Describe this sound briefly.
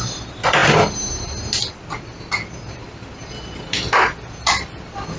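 Scattered sharp clicks and knocks of a crossbow being handled, about half a dozen.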